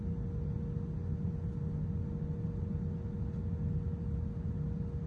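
Airliner cabin noise while taxiing: a steady low rumble from the jet engines at low thrust and the rolling gear, with a thin steady tone running through it.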